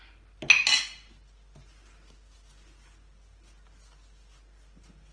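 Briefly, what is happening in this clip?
A metal spoon clinking and scraping against a plate of powdered sugar.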